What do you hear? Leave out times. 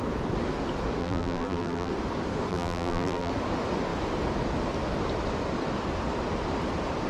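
Steady rushing of a flowing river, an even noise with no change.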